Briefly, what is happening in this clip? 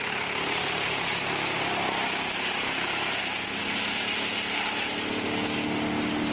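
Large mobile wood chipper running with a steady hum.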